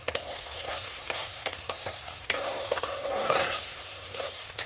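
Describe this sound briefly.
Chopped onions sizzling in hot oil in a steel pot, stirred with a steel ladle that scrapes and clicks against the pot.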